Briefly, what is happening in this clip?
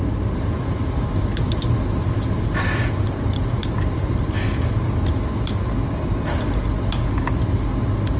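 Scattered sharp little clicks and taps, irregularly spaced, of a repair tool working the opened iPhone X as its flex cable connectors are disconnected one by one, over a steady low hum.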